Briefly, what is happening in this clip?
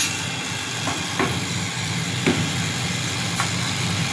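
Woodworking moulder and multi-spindle drilling machine running: a steady motor hum.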